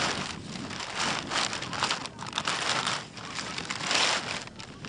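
Hang glider sail fabric crinkling and rustling in irregular bursts as it is handled and unfolded.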